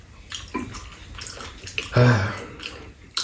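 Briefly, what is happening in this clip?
Metal spoons clinking and scraping against ceramic bowls in scattered short ticks, a couple of them ringing briefly, with slurping and chewing of people eating soup.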